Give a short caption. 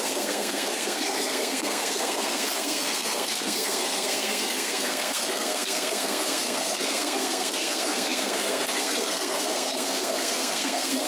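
Steady running water, a constant even rush.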